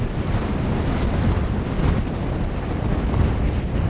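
Strong wind buffeting the microphone: a loud, steady low rumble.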